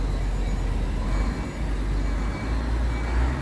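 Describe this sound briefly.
Diesel engine of a Scania P truck running at idle: a steady low rumble.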